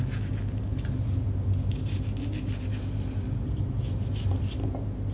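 Kitchen knife cutting into a cucumber held in the hand: faint, crisp slicing and scraping strokes that come in small groups.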